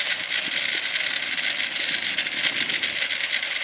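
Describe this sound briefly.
A steady, high-pitched chorus of insects chirping in the grass, even and unbroken throughout.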